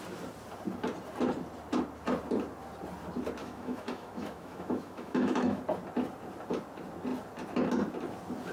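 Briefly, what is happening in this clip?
Irregular clicks and knocks of a hand screwdriver and screws being worked loose from the bottom edge of a van's sliding-door trim panel.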